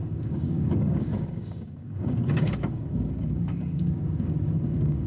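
Infiniti QX80's 5.6-litre V8 working hard on a steep climb, its note dipping about two seconds in and then rising again as the throttle opens. There are a few knocks over the engine. The SUV is struggling for grip with traction control off.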